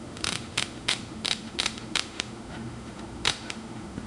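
Hair-cutting shears snipping through the lace front of a braided wig in a zigzag along the hairline: a series of sharp, irregular snips, a few a second, over a faint low hum.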